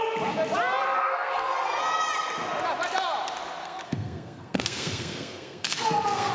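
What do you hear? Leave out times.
Kendo kiai: two fighters' long, overlapping held yells.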